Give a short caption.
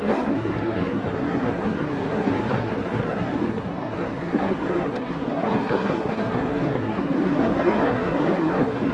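Racing go-kart engine running at speed, heard from an onboard camera mounted on the kart, mixed with heavy wind rush over the microphone.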